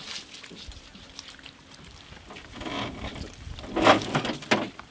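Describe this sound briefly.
Hands rubbing and patting wet masala paste into raw whole deer carcasses on a wire grill rack: irregular soft wet handling sounds and clicks.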